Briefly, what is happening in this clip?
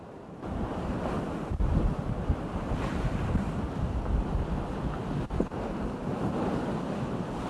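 Rushing water and wind as a Volvo Ocean 65 racing yacht drives hard through rough seas, with wind buffeting the microphone.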